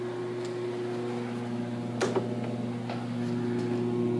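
Steady low electrical hum, with a sharp click about two seconds in and a fainter click just after it.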